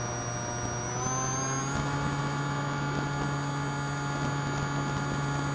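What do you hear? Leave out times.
Drifter ultralight's two-stroke engine running in flight.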